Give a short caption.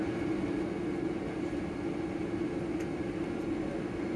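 Steady cabin noise inside a Boeing 767-300ER as it taxis, a constant low hum under an even rush of engine and air noise.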